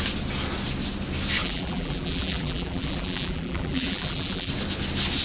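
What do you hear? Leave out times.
Nearly dry Chinese calligraphy brush scratching and rubbing across paper in a run of strokes.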